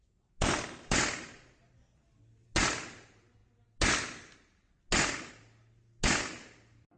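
Six handgun shots: two in quick succession about half a second apart, then four more at intervals of about a second, each a sharp crack with a short decaying tail.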